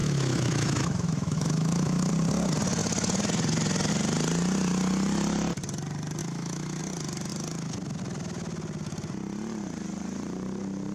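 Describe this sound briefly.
Riding lawn mower engine, hot-rodded for speed, running hard and revving up and down as the mower is driven flat out through sand, grass and mud. The sound cuts abruptly from one clip to the next several times, with one stretch held at a steady high speed.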